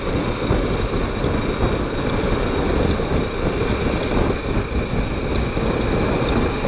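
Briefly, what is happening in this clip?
Wind rushing over a helmet-mounted microphone, mixed with a 2018 Kawasaki Versys 650's parallel-twin engine at a steady highway cruise.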